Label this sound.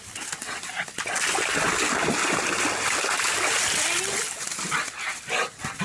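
dog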